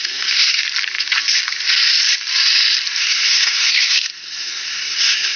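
Harsh crackling, rustling noise played back through a small device speaker, thin and without any low end, pulsing in loudness and easing off a little about four seconds in.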